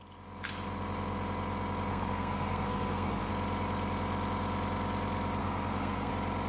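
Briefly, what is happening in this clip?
Five short blasts of compressed air.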